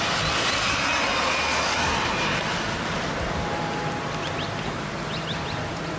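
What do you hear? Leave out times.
Electric 1/10-scale RC short-course truck on a 3S lipo speeding past at full throttle.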